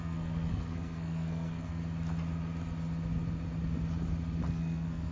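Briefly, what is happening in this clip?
A vehicle's engine running steadily with a constant low hum, as it drives along.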